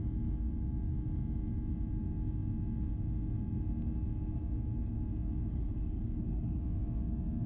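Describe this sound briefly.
Boeing 737-800's CFM56-7B jet engines running steadily while the plane taxis, heard from inside the cabin: a steady low rumble with faint steady whining tones over it.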